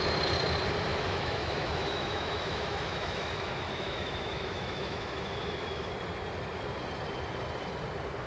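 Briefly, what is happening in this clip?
Class 31 diesel locomotives working a train away under power, their engine noise fading steadily as they recede. A high whine slowly falls in pitch.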